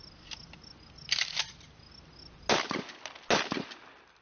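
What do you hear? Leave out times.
12-gauge Norinco HP9 pump-action shotgun with a 12-inch barrel firing.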